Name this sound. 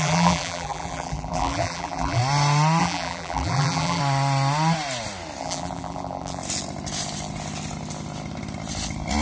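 pole saw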